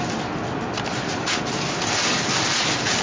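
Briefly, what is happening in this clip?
Rustling and handling noises of people and objects moving about.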